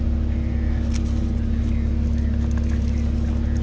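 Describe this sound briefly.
Idling car with its air conditioning running.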